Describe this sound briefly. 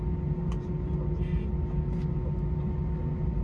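Airliner cabin noise on the ground after landing: a steady low engine rumble with a steady hum, and a few faint clicks.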